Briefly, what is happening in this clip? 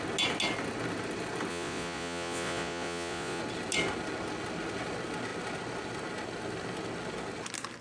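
Water boiling in a pot with a steady hiss, broken by a few sharp metal clinks of a mesh strainer against the pot.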